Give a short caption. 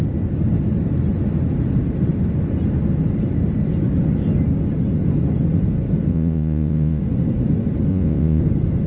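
Boeing 737-800 cabin noise from a window seat over the wing, with its CFM56-7B engines at takeoff thrust through the takeoff roll and initial climb: a steady, loud, low rush with a couple of faint ticks.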